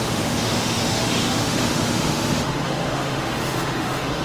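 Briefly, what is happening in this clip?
Woodland outdoor ambience.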